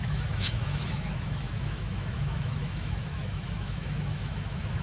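Outdoor ambience: a steady low rumble under a faint, steady, high-pitched insect hum, with a single sharp click a little over half a second in.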